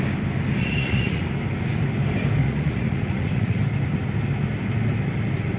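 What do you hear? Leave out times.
Steady engine and road noise inside a Mahindra Bolero's cabin on a downhill drive.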